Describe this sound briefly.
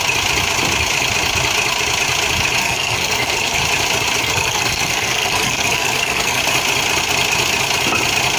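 Massey Ferguson 240 tractor's three-cylinder diesel engine idling steadily.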